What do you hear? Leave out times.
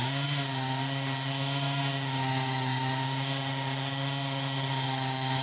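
Husqvarna 395XP two-stroke chainsaw on an Alaskan mill ripping a slab lengthwise through a log, running under load with its engine note wavering.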